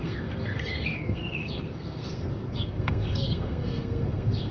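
Birds chirping and singing over a steady low outdoor rumble, with a sharp click about three seconds in.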